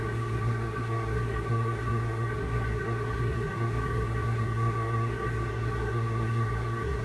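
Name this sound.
electrical hum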